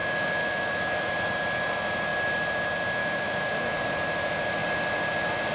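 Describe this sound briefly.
Class 57 diesel locomotive 57302's turbocharged two-stroke EMD 645 V12 engine running at high revs with a steady turbocharger whine.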